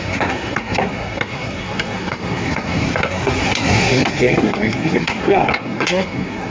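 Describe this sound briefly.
Heavy butcher's cleaver chopping beef on a wooden log chopping block.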